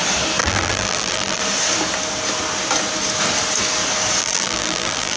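Steady room hiss with a faint steady hum, broken about half a second in by one sharp knock, with a few faint clicks and small handling noises after it.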